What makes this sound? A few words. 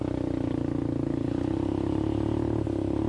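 ATV engine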